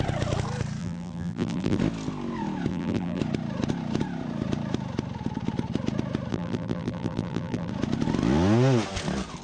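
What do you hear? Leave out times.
Beta trials motorcycle engine running at low revs.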